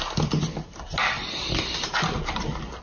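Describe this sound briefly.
Scattered clicks and taps of small plastic and metal parts being handled and fitted on a 1/8-scale nitro truggy chassis, with a few short rustling bursts.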